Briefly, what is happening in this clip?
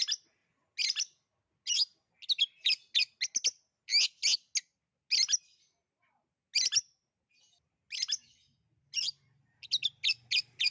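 Long-tailed shrike (cendet) singing vigorously: long runs of rapid, varied high chirping notes broken by brief pauses.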